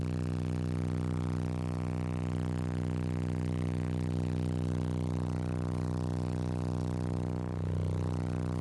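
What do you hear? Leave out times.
Wall of twelve DB subwoofers in the car's cabin playing a steady 31 Hz test tone, heard as a loud, unbroken drone with a dense stack of overtones.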